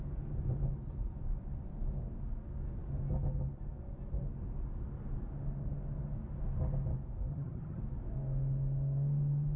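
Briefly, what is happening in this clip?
A BMW M340i's turbocharged 3.0-litre inline-six, heard from inside the cabin over road rumble.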